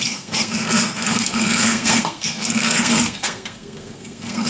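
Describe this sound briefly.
Hand-tool woodworking on pallet wood.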